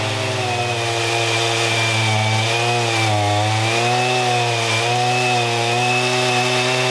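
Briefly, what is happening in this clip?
A large chainsaw running at full throttle, cutting through a thick log. The engine note wavers continuously as the chain bogs and recovers under load in the cut.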